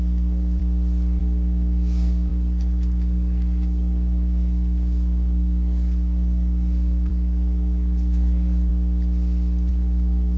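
Steady low electrical hum, with a few faint, light scratches and taps of a stylus writing on a tablet screen.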